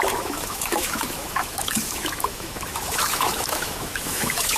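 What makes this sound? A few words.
kayak paddle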